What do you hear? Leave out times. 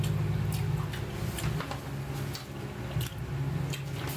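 Two people eating grilled chicken and rice with their hands: chewing, lip smacking, meat being torn and fingers clicking on the plate and sauce bowl.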